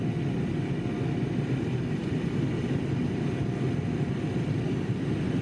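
Steady low rumble of cabin noise inside an Embraer ERJ-195LR airliner, with a faint steady whine over it.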